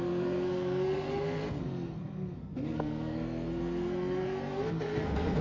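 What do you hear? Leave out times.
LS-swapped Lexus IS300 drift car's LM7 V8 revving hard through a drift run.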